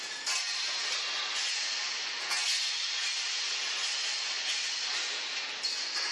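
Steel-tube packing and bundling line running: a steady loud hiss of machinery with several sharp metal clanks of steel tubes at uneven intervals.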